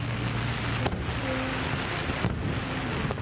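Aerial firework shells bursting: two sharp bangs about a second and a half apart, then a few lighter pops near the end, over a continuous dense crackle.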